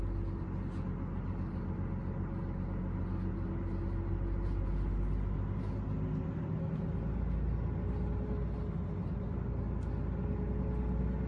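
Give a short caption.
Isuzu Erga Mio bus's 6HK1 inline-six turbo-diesel engine heard from the rear seats inside the cabin, working under load on an uphill climb. Its note rises and falls repeatedly over a deep, steady rumble.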